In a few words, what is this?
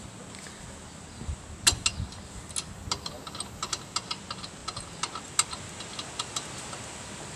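motorcycle engine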